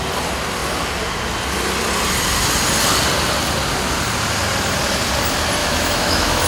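Steady urban traffic noise: an even rumble and hiss of road traffic with no distinct events standing out.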